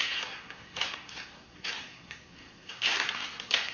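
Candy packaging being handled, giving a few short bursts of crinkling and rustling: one at the start, one about a second in, and a longer one near the end.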